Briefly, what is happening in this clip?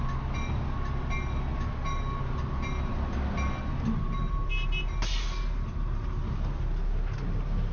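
Heavy diesel engine running steadily at a construction site.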